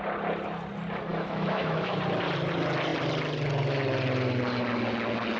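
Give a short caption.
Rolls-Royce Griffon V12 engine of a Supermarine Spitfire PR XIX on a low flypast.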